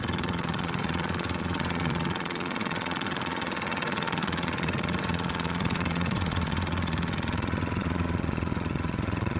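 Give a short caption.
Single-cylinder Kubota diesel engine of a two-wheel walking tractor running steadily with a fast, even firing beat, working under load as it pulls a trailer of rice sacks through mud.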